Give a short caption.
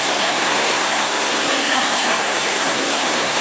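Steady rushing of a flowing stream.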